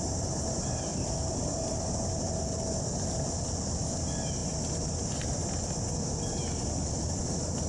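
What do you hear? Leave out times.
A steady, high-pitched insect chorus, cricket-like, over a low background rumble.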